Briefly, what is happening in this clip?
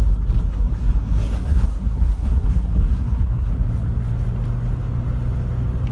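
Toyota HiAce van driving, heard from inside the cabin: a steady low engine and road rumble whose engine note shifts a few times.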